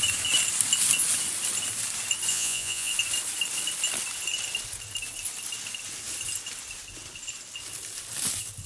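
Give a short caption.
Blue Gascony basset hounds giving tongue.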